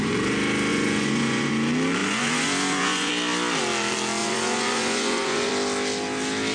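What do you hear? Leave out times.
International Scout's engine at full throttle on a sand drag launch.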